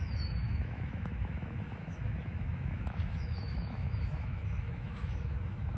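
Low, gusty rumble of wind on the microphone, with a bird giving a short high call that sweeps down in pitch, twice.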